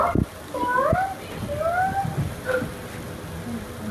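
A young child's high-pitched vocal squeals: four or five short cries that each slide upward in pitch, spread over the first three seconds. Two soft low thumps come in the first second or so.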